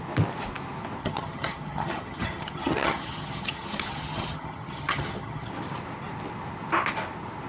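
A handful of irregular knocks and clicks over a steady background hiss, the loudest right at the start.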